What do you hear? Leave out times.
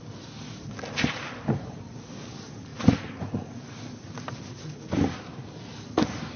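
Hands squeezing and crumbling dry sand-cement powder: irregular sharp crunches and crackles, with a few longer soft hisses of grains pouring and sliding.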